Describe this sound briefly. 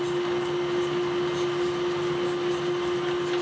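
Steady cabin drone inside an Airbus A321 taxiing, the engines and air system heard from a seat over the wing: a constant hum with one strong, even tone.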